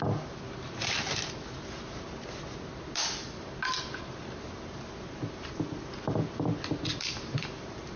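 Dry no-boil lasagna noodles being snapped and laid into a glass baking dish: a few scattered sharp cracks and clicks, the sharpest about three seconds in.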